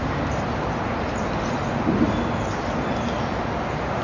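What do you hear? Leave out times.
Woodland ambience.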